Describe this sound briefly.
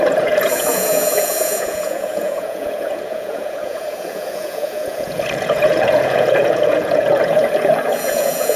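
Scuba diver breathing through a regulator underwater: about four slow breaths, each a rushing, bubbling exhalation with a higher hiss from the regulator.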